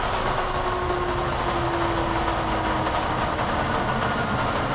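Steady cockpit noise of a Boeing 737 MAX in its climb after takeoff: a loud, even rush of airflow and engine noise, with a faint tone that slowly falls in pitch.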